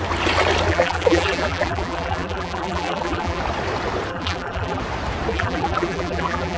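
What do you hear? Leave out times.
Small waves lapping on a sand and pebble shore.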